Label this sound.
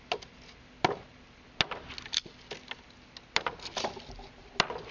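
knife chopping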